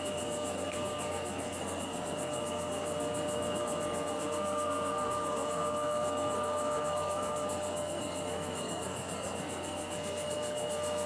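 Steady night-time background hum and hiss, with several steady tones and a fast, even pulsing high in pitch. There is a faint click about half a second in.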